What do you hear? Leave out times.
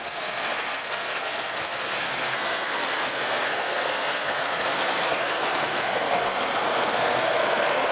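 Several electric model trains running at once on a large home layout: a steady, loud whir and rattle of motors and wheels on the track.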